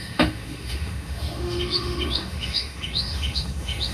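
Small birds chirping: a rapid run of short high chirps in the second half, over a low background hum. A single sharp knock sounds just under half a second in.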